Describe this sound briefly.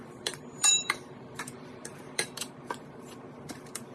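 Metal kitchen tongs clicking and clinking against a plate and a nonstick air fryer basket as raw chicken wings are picked up and set in. The clicks are sharp and irregular.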